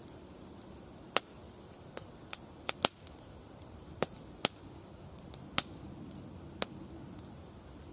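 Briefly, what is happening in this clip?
Wood campfire crackling.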